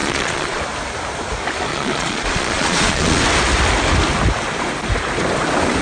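Small waves washing in over shallow water and breaking at the shore, swelling louder about halfway through, with wind rumbling on the microphone.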